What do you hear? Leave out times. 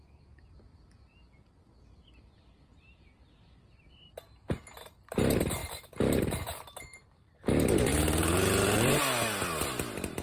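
Two-stroke chainsaw pull-started.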